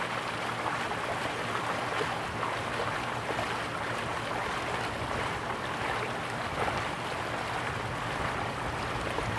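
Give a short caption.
Steady rushing of a flowing river, with a low, constant hum underneath.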